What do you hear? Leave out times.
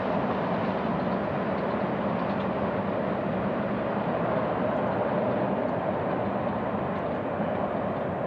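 The steel wheels of a long BNSF double-stack intermodal train's well cars rolling on the rails, a steady rumble that grows duller as the train draws away.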